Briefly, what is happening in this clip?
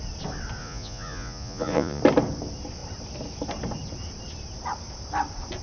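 Plastic trough feeder parts clattering and rattling in bursts as they are handled and screwed together, over a steady high insect drone.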